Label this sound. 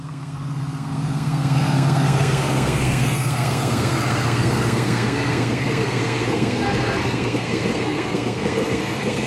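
train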